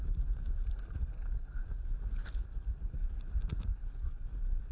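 A fatbike rolling fast downhill over snow: a steady low rumble of wind buffeting the microphone and fat tyres on the snow, with scattered clicks and rattles from the bike over bumps.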